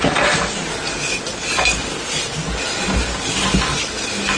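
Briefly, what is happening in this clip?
Jute twine rustling and rubbing as it is pulled tight and wrapped around a terracotta clay pot, with scattered light knocks and scrapes as the pot and wooden spoon are turned in the hands.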